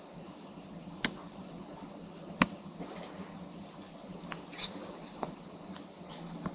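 About seven faint, separate clicks and taps over a low steady background hiss, the sharpest about two and a half and four and a half seconds in.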